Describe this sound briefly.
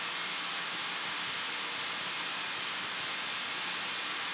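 Large lathe turning a steel flange while facing it, the machine humming steadily.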